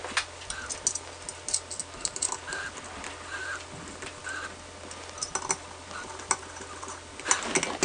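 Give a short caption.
Screwdriver turning a screw in the metal upper handguard of a Vityaz-SN submachine gun.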